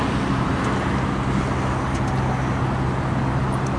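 Steady drone of road traffic and vehicle engines, with an even low engine hum and no change in level.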